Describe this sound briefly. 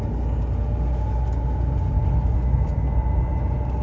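Car driving along a town road, heard from inside the cabin: steady engine and road rumble.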